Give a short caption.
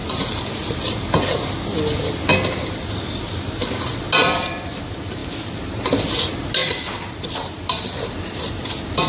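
Wooden spatula stirring and scraping butter and sugar around a stainless steel pot, with irregular scrapes and taps against the metal over a light sizzle of butter melting in the hot pan.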